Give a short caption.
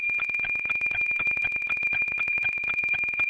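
NOAA-19 weather satellite APT image signal received on 137.1 MHz and FM-demodulated.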